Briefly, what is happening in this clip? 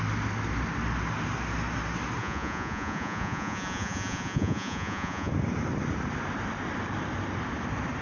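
Steady city street traffic: cars driving past, a continuous wash of engine and tyre noise.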